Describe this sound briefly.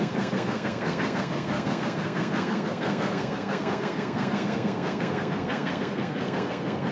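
A steam train running past, a loud, fast clatter of wheels and exhaust beats.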